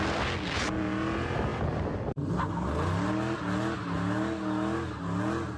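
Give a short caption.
Fox-body Mustang's engine revving up and down over and over during burnouts and donuts, with tyre noise underneath. The sound comes from several short clips joined together.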